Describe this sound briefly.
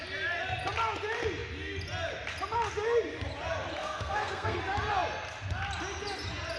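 Spectators and players talking and shouting over one another in an echoing gym, with a basketball bouncing on the hardwood court during play.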